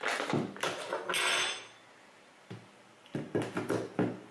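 Clinks and knocks of a glass sugar jar and a metal spoon being handled and set down on a kitchen counter, with one brighter ringing clink a little under one and a half seconds in and a cluster of knocks near the end.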